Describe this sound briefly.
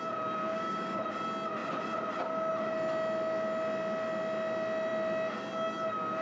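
Hydraulic forge press pump running with a steady whine, as a punch is driven through a hot axe head to open the eye.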